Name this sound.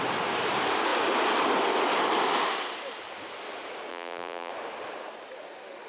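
ocean waves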